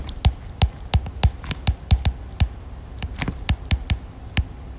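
Stylus tip tapping and stroking on a tablet's glass screen while handwriting Japanese characters: a string of sharp, irregular clicks, some in quick clusters.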